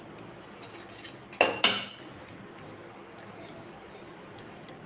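Stainless steel idli plate clanking against a steel serving plate as steamed rice dumplings are turned out onto it: two sharp metallic clanks in quick succession about one and a half seconds in, ringing briefly, with a few faint clinks around them.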